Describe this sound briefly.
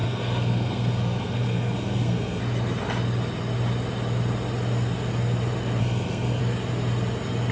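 Steady low hum of the rolled-ice-cream machine's refrigerated cold plate, with a metal spatula scraping and rolling ice cream across the frozen steel pan.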